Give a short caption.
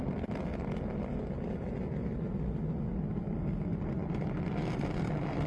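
Rocket engines during liftoff and climb, heard from a distance as a continuous low rumble.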